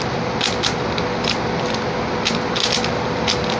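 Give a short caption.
Stickerless 3x3 speedcube (Xin Lexin) being solved fast by hand: quick clusters of plastic clicks as the layers are turned, with short pauses between bursts.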